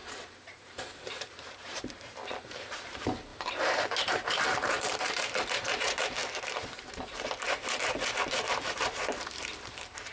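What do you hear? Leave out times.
Knife blade sawing back and forth through the upper of a Nike LeBron basketball shoe, fast rasping strokes with the material tearing, in three long spells with quieter handling of the shoe between them.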